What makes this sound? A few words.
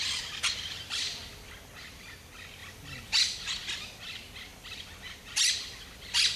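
birds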